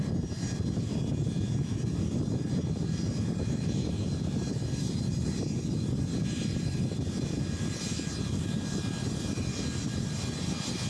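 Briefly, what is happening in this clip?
Boeing 737-200's Pratt & Whitney JT8D turbofan engines running at taxi power: a steady loud jet rumble with several high, even whining tones over it.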